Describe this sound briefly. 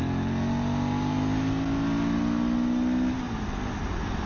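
Suzuki V-Strom 1000's V-twin engine pulling under throttle.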